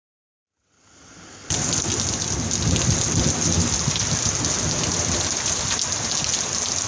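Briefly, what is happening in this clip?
Heavy thunderstorm downpour hissing steadily.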